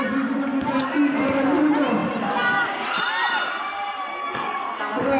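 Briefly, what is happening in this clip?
Youth basketball game sounds: a ball bouncing on the concrete court amid players and spectators shouting.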